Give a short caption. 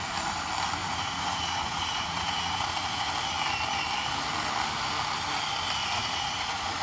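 Corded electric chainsaw running continuously as it cuts into a tree trunk. Its high motor whine wavers in pitch as the chain bites and frees in the wood.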